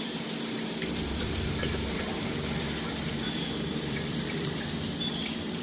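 Steady rain-like patter and trickle of RYDLYME descaler solution being pumped through the outboard's cooling system and draining back into the barrel, with the low steady hum of the circulation pump under it.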